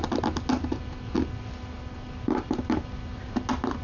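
Short scratches and taps of a small hand tool scraping and pressing compost soil blocks together in a plastic seed tray, in little clusters near the start, in the middle and near the end.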